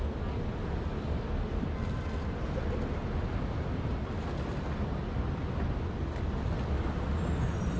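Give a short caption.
Steady city street traffic: engines and tyres of cars, trucks and buses, heavy in the low rumble.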